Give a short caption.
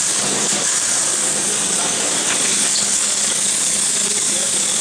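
Electric welding arc crackling and sizzling steadily as a weld is run on a steel plate, with a steady low hum underneath.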